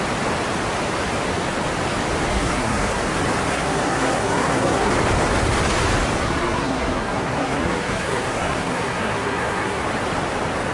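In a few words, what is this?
ocean waves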